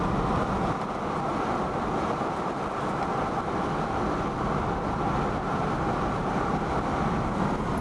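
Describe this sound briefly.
Steady road and engine noise of a car driving on a highway, heard from inside the cabin.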